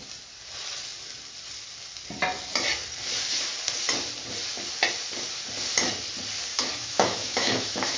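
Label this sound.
frying pan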